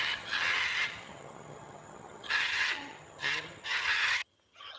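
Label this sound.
macaw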